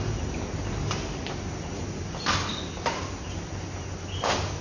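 Badminton rackets striking a shuttlecock during a rally: a series of sharp smacks about one to two seconds apart, the loudest about two and a half and four and a half seconds in.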